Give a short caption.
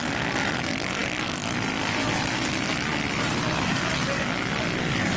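Several velocross motorcycles in the Honda CG class, small four-stroke single-cylinder engines, running and revving together as they race round the dirt track. The engine sound is continuous and loud.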